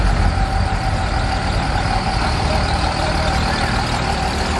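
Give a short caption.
Car engine running steadily with a strong low rumble.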